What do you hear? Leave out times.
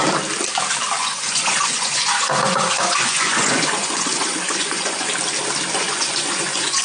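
Kitchen tap running steadily into a stainless steel pot in the sink, with a few sharp knocks and clinks of dishes and utensils being handled during washing up.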